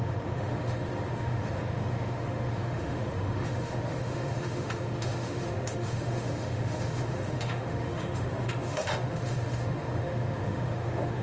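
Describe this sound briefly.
Steady fan hum with scattered single clinks and knocks of utensils on cookware.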